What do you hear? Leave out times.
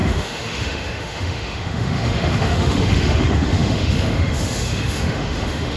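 Intermodal freight train's double-stack container cars and trailer flatcars rolling past, steel wheels rumbling and clacking over the rail joints, with a high wheel squeal at times.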